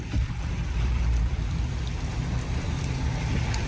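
Pickup truck running at low speed, heard from inside the cab: a steady low engine and road rumble under a light hiss, with no other distinct event.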